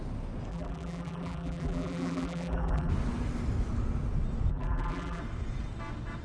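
Road traffic passing close by on a highway: motorbikes and other vehicles running by, swelling as a vehicle passes about halfway through.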